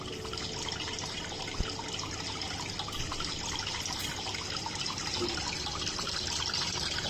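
Aquarium filter's water return trickling and splashing steadily into the tank.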